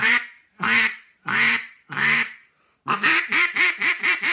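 Duck call made of black walnut with an ash barrel, blown by mouth: four long drawn-out quacks, then from about three seconds in a fast run of short quacks. The softer black walnut gives it a softer, raspier tone.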